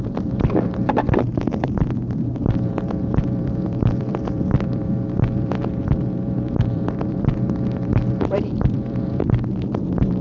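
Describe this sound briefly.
Playback noise of a Dictabelt telephone recording.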